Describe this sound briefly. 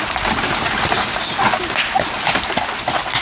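A horse's hooves clip-clopping along a dirt trail while it pulls a light two-wheeled cart, mixed with irregular clicks and knocks.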